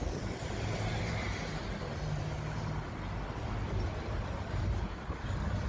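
Blackpool boat tram running along the track, heard from on board: a steady low rumble with a motor hum.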